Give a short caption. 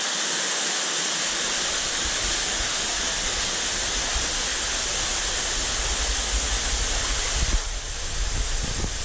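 Waterfall and falling water making a steady rushing hiss.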